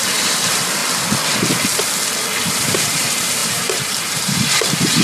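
Heavy rain pouring down in a steady hiss, with a few sharp ticks in the second half.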